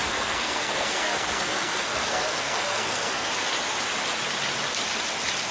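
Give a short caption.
Heavy rain falling steadily on pavement and open water, a dense even hiss.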